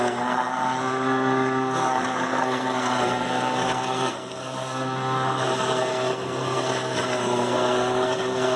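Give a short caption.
Tractor engine driving a PTO forage chopper that is cutting whole corn plants and blowing the chopped silage out of its spout: a loud, steady mechanical drone whose pitch wavers and sags slightly as stalks are fed in.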